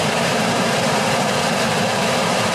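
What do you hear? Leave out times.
Steady ambient background noise: an even hum and hiss at a constant level, with no distinct events.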